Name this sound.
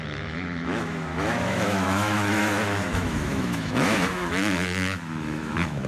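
dirt bike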